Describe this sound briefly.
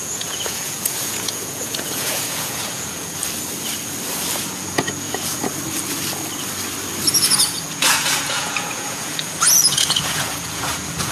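Macaque monkeys moving about in grass: soft rustling with scattered light pats and clicks over a steady high insect trill.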